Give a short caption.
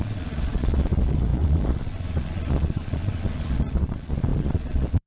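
Motorcycle ridden slowly, recorded from the rider's helmet camera: the engine running under a heavy wind rumble on the microphone.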